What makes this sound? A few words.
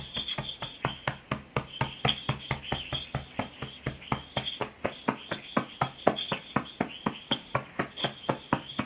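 clicks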